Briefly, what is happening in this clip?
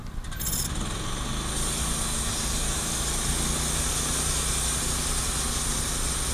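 Band sawmill's carbureted engine running low.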